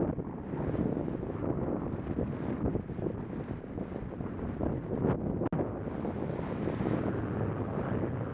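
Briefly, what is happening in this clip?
Wind rushing and buffeting over an action camera's microphone while skiing downhill, mixed with the hiss of skis running on groomed snow.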